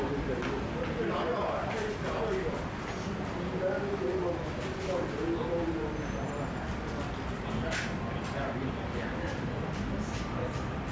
四號公園, Zhonghe Dist., New Taipei City - playing cards and chess
A group of middle-aged people playing cards and chess, In Park
Sony Hi-MD MZ-RH1 +Sony ECM-MS907